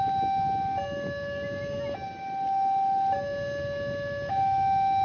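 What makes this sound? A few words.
level crossing alarm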